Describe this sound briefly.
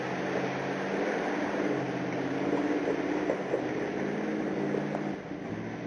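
ZIL-131 6x6 army truck's V8 petrol engine labouring through deep mud, its pitch shifting up and down as the throttle changes.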